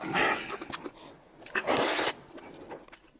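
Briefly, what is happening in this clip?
Close-up eating sounds: noodles slurped and spoonfuls of corn soup sipped.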